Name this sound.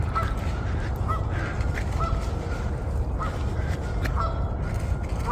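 goose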